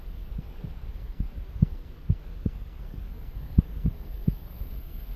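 Soft low thuds about twice a second, the walking steps of the person carrying the camera, over a steady low rumble.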